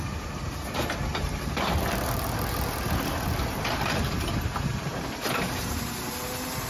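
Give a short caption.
Peterbilt 320 automated side-loader garbage truck's engine running while its hydraulic arm grabs, lifts and dumps roll carts.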